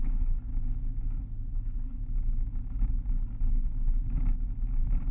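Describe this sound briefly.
Car driving on an unsealed dirt road, heard from inside the cabin: a steady low engine drone with heavy tyre and road rumble and frequent small rattles and clicks.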